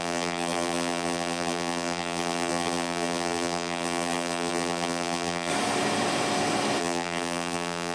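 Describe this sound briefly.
Cam grinding machine regrinding the three-lobe fuel pump lobe of a GM Gen 5 L8T camshaft under flowing coolant.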